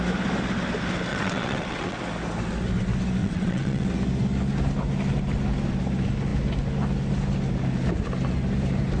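Nissan Patrol's diesel engine pulling steadily under load in low-range four-wheel drive up a steep, rocky dirt climb, a little louder about two and a half seconds in, with stones clicking under the tyres.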